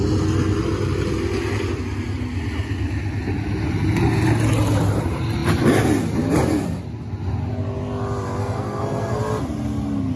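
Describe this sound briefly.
Dirt-track race cars running laps on a clay oval, their engines rising and falling in pitch as they accelerate through the turns and pass by one after another.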